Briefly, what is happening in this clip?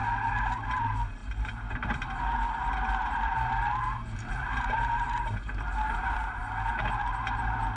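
Nissan S14 240SX drift car heard from inside its cabin: the engine runs hard at high revs, rising and falling as the driver works the throttle, while the tyres squeal through long slides. The squeal breaks off briefly several times between drifts.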